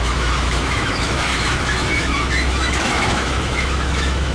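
Diesel tractor-trailer hauling a shipping container rolling over a railway level crossing, its engine running with a steady low hum and the trailer rattling over the rails. A short loud rush of noise comes about three seconds in.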